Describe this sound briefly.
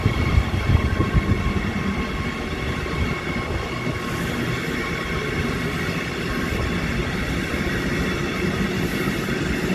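An electric locomotive-hauled train passes close and runs away along the track.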